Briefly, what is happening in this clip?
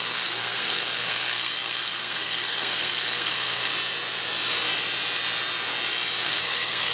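TIG welding arc on an aluminum frame.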